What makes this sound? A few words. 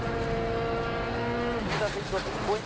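car engine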